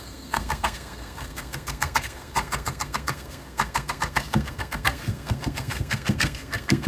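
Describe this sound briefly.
Felting needle jabbing repeatedly through brown wool into a foam pad.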